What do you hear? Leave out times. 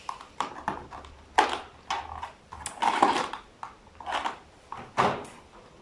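Foil wrapper of a Kinder mini chocolate egg crinkling and rustling as it is unwrapped, in a string of irregular short rustles.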